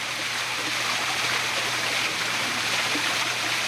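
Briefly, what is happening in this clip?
Steady rush and splash of water falling down a small waterfall, with a low steady hum underneath.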